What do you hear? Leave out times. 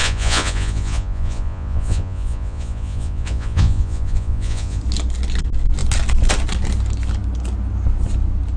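Stack of Star Trek trading cards flipped through by hand.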